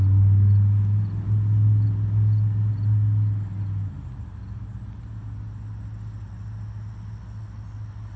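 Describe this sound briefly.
A motor vehicle's engine running close by.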